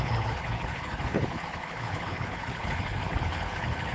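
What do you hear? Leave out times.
MAN swap-body truck's diesel engine running at low revs while the truck manoeuvres slowly under a swap body.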